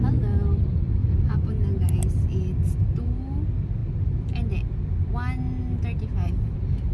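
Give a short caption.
Steady low rumble of a car's engine and tyres heard inside the cabin while driving, with a woman's voice talking over it.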